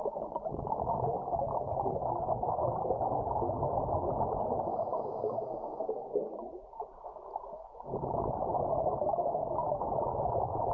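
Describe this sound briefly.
Muffled underwater gurgling and rumbling of a scuba diver's exhaled bubbles, heard through an underwater camera housing.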